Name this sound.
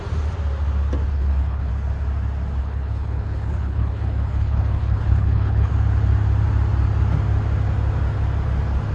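truck engine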